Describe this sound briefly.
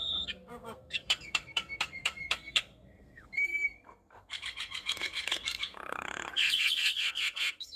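Javan myna (jalak kebo) singing in full voice: bursts of rapidly repeated rattling notes mixed with harsh squawks and short whistles, broken by brief pauses.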